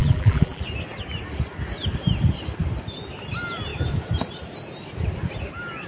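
Small birds chirping with many short, quick calls, over irregular low rumbles that fade away towards the end.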